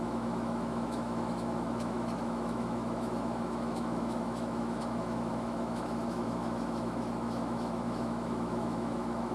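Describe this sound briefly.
Steady machine hum with a low tone, under faint scratching of a black Marks-A-Lot felt-tip marker rubbed over a radio knob.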